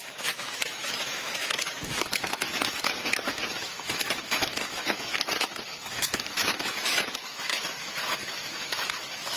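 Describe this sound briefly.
Long green leaves rustling and crackling as they are handled, split into strips by hand and woven into a mat: a dense run of small crackles and rustles.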